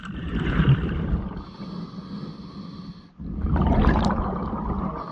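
Scuba diver breathing through a regulator underwater, heard from a camera housing: two long breaths with bubbling, the second starting about three and a half seconds in.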